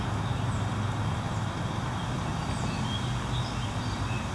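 Steady low outdoor background rumble, with a few short, faint bird chirps over it.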